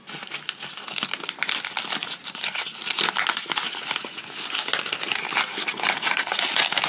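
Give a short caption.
A taped-shut paper card pack being pulled open by hand.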